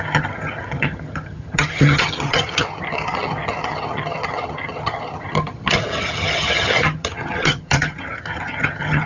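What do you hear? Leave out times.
Steel balls cycling through a homemade continuous Gauss (coil) accelerator: sharp metallic clicks and clacks as they strike rails and funnels.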